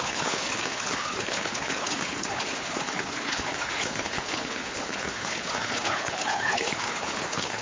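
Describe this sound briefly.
Steady hiss of rain with fine drop ticks, with a few distant voices calling out on and around the field.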